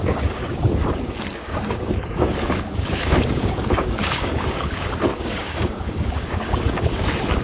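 Wind buffeting the microphone aboard a kayak at sea, a steady low rumble, with irregular splashes of water against the hull.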